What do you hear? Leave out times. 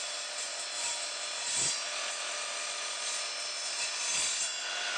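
Evolution Rage 3 mitre saw's blade cutting through aluminium chequer plate.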